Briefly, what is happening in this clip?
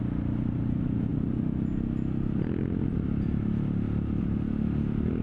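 Supermoto motorcycle's engine running at low, steady speed in slow traffic.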